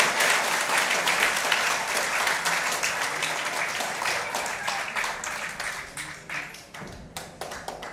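Theatre audience applauding, dense at first, then thinning out and dying away into scattered claps before cutting off near the end.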